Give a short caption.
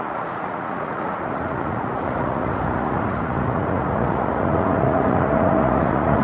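Boeing 777 jet airliner on approach with gear down, its twin engines a steady rush that grows louder as it nears.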